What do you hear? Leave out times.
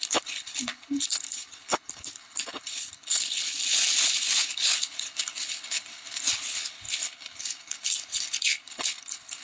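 Pink tissue paper crinkling and rustling as it is handled and tucked around a gift in a gift bag, in irregular bursts of crackling.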